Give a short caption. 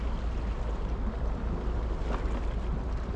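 Sea washing and surging against the rocky shore, a steady wash with brief swells, over a low rumble of wind on the microphone.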